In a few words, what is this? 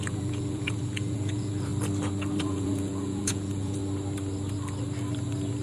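eating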